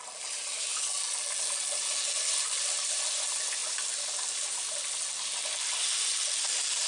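Mashed sweet potato sizzling as it is spooned into hot butter-and-honey sauce in a cast iron skillet. The hiss swells over the first second and then holds steady, with a single light tap about four seconds in.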